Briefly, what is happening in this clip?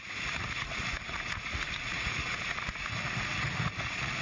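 Skeleton sled sliding at speed down an ice track, heard from onboard: the steel runners on the ice and the rushing air make a steady, loud rumble and hiss, with wind buffeting the microphone.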